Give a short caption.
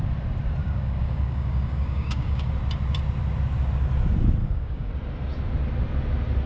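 Steady low rumble of wind buffeting the microphone.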